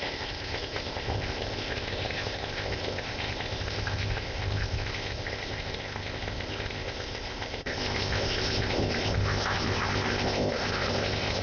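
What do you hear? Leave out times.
Chicken leg pieces deep-frying in hot oil, a steady sizzle with fine crackles.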